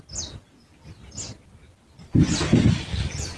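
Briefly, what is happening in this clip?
Domestic turkeys calling, with runs of quick, repeated clucking notes and scattered short calls around a displaying tom.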